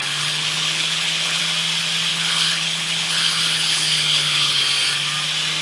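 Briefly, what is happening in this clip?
Makita angle grinder, mounted in a bench stand, running at full speed while its abrasive disc grinds into a small steel part held in locking pliers: a steady motor hum under a loud, harsh hiss of metal grinding.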